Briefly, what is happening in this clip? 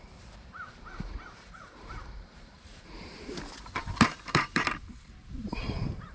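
Crows cawing.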